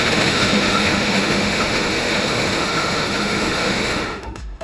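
Electric stick blender on its chopper bowl attachment, grinding cashew nuts. It runs steadily, stops about four and a half seconds in, and starts again just before the end.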